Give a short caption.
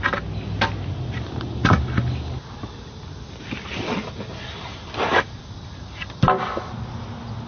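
Hammer knocking on the wooden form boards and stakes around a freshly set concrete slab, tapping the forms loose.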